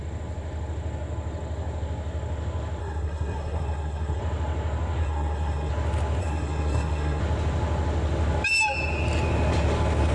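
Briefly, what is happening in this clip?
A DE10 diesel-hydraulic locomotive approaches with its engine running, growing steadily louder.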